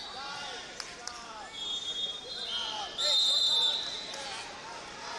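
Sports referee whistles blown several times across a hall of wrestling mats, each a steady shrill tone at a slightly different pitch. The loudest blast comes about three and a half seconds in. Shouting voices run underneath, with two sharp knocks about a second in.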